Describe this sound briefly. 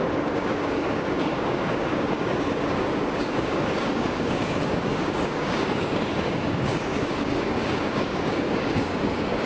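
New York City subway car running through a tunnel, heard from inside the car.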